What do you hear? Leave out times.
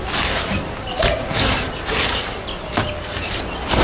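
Hands packing wet mud between adobe blocks: soft squelching and rustling.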